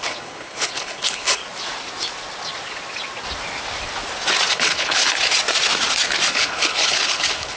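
A plastic bag crinkling as it is handled: faint scattered clicks at first, then from about halfway in a dense, louder run of crackles.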